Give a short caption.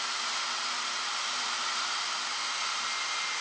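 Electric hand drill running steadily with a twist bit drilling through a thin metal protractor, a continuous motor whine.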